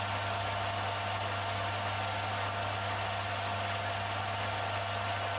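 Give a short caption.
Benchtop mini lathe running at a steady speed while turning a small suppressor baffle: a constant motor hum with steady whine tones over a hiss.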